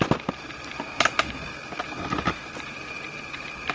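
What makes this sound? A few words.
kitten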